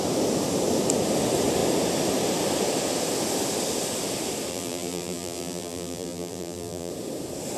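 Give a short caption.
Ocean surf breaking and washing up a sand beach, a steady rushing wash, with wind buffeting the microphone.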